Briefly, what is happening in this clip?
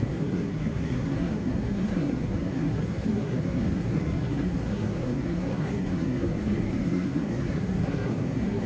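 Cabin noise inside a Boeing 787-10 taxiing: a steady low rumble and hum from the engines at taxi power and the cabin air, with faint thin high whines above it.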